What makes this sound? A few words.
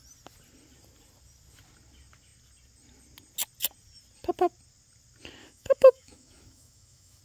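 dog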